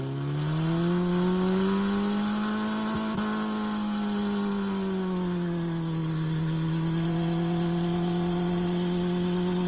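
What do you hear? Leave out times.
A small front-wheel-drive hatchback's engine revving hard through a burnout, its pitch swelling and sagging as the spinning front tyre slips.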